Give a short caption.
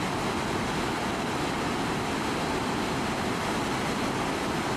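Waterfall in heavy flow crashing into a rocky gorge: a loud, steady rush of falling water.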